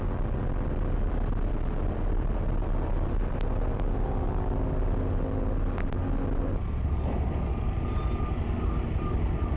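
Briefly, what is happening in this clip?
Royal Enfield Interceptor 650's parallel-twin engine running loudly on the move.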